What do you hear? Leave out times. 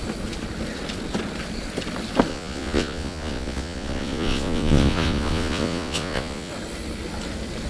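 Mountain bike riding down a dry dirt trail: a continuous rumble of tyre and wind noise with many short rattles and knocks as the bike goes over bumps.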